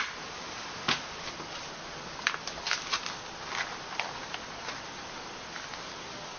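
Food being prepared by hand: scattered sharp clicks and knocks of a wooden cutting board and steel trays being handled, most of them in the first five seconds, over a steady background hiss.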